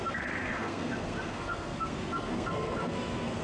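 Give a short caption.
Steady din of an H0 model railway layout with model trains running.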